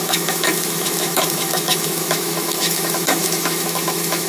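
Chopped onions frying in hot oil in a non-stick kadhai, crackling and popping irregularly with a few louder pops, while a spoon stirs them near the end.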